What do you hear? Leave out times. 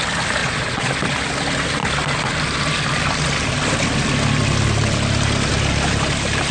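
Water trickling and dribbling steadily, with scattered sharp clicks and knocks from a plastic basket and bucket being handled.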